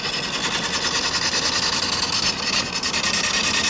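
Carbide turning tool cutting into a spinning mesquite log on a wood lathe: a steady, harsh scraping with a fast, even flutter, as the slightly wobbling blank is trued round.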